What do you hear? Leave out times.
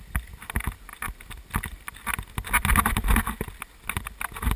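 Mountain bike rolling fast downhill on a rough dirt track: tyres on loose ground and the bike and camera rattling with constant knocks over the bumps, over a low rumble.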